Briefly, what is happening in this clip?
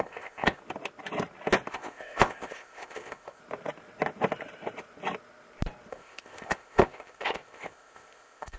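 Spark plug, held against the engine and fired by a 12-volt ATV CDI unit through the bike's ignition coil, snapping as its spark jumps the gap.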